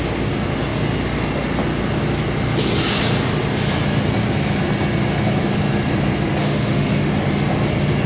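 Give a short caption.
Toronto T1 subway train at the platform: a steady hum from the standing train.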